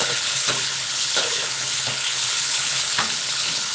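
Onion, tomato, garlic and ginger sizzling in hot oil in a pan, with a steady hiss. A spatula stirs the mix, scraping and clicking against the pan about every half second to a second, with a louder pair of clicks near the end.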